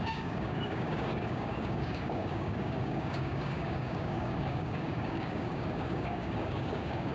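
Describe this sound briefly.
Passenger train coaches rolling past on the rails, a steady, loud rolling noise of wheels on track that slowly fades as the last coach moves away.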